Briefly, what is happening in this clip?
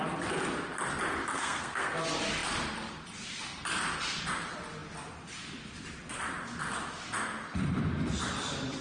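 Table tennis rallies: the ball clicking off rubber-faced bats and bouncing on the table in quick ticks, with breaks between points.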